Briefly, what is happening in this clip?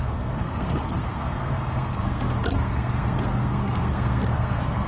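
Repeated sharp clicks and clacks of an RV entry door's deadbolt and paddle latch being worked, the lock cylinders freshly sprayed with CRC Power Lube.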